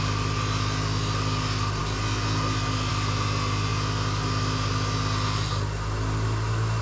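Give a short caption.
An electric tool motor running with a steady hum while carbon is scrubbed off an engine valve.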